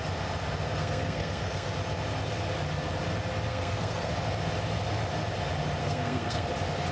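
Freight train rolling past close by: the steady low drone of a KCS SD70MAC diesel-electric locomotive running in the consist, over the continuous rumble of wheels on rail.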